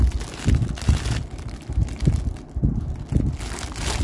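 Clear plastic wrapping on a folded tea towel crinkling and rustling as it is handled, with irregular crackles and soft low bumps.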